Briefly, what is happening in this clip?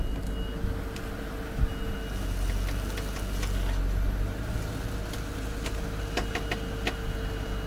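Mercedes SL500's 5.0-litre V8 idling, heard from beside the front wheel, with sharp pops at irregular intervals.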